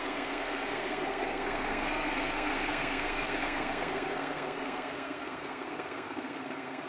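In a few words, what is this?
vibrating sieve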